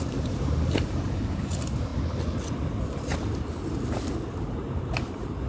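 Footsteps while walking: irregular light steps and scuffs, about one every half second to a second, over a steady low rumble of the hand-held phone's microphone being carried.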